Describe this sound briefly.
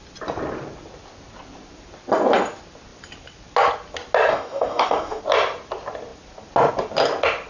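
Socket ratchet wrench clicking in short bursts as an axle nut is tightened, with metal tool clinks in between.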